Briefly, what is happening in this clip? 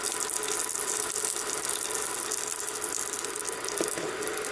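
Hot oil sizzling steadily in a stainless steel pan of tempering (mustard seeds, dried red chili, curry leaves and hing), with a constant fine crackling.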